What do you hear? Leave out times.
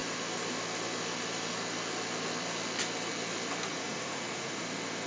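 A blacksmith's forge running with a steady, fan-like rush and a low hum.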